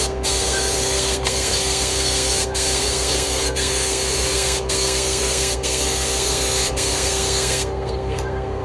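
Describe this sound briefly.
HVLP spray gun hissing as paint is sprayed on in passes.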